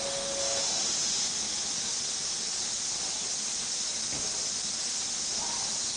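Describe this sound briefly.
Five-axis CNC router spindle cutting a wooden door panel: a loud, steady high-pitched hiss.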